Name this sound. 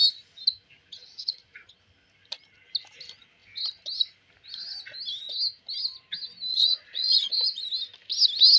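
pigeon squab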